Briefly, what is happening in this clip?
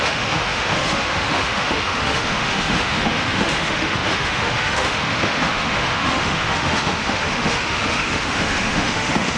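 A passenger train of heavyweight cars rolling slowly past on the rails, a steady rumble and clatter of wheels on track.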